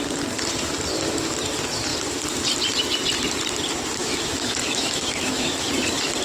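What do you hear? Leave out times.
Light rain pattering and dripping steadily.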